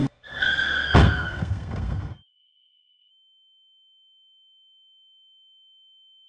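A car's tyres screech in a skid, and a heavy impact comes about a second in as the car strikes a pedestrian. Then all sound cuts out, leaving a single high, steady ringing tone like ringing ears.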